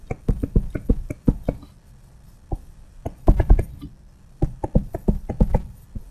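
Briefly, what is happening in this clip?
Stylus tapping and knocking on a tablet screen while handwriting.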